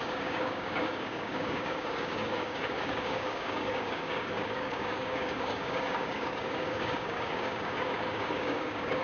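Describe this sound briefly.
Corn sheller running, a steady mechanical drone and rattle with a held tone.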